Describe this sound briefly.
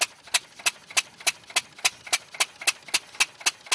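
Single-cylinder stationary engine with a large flywheel running up to speed.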